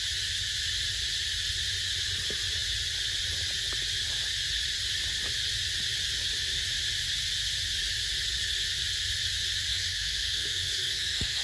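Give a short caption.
Steady insect chorus: a constant, unbroken high hiss over a faint low rumble.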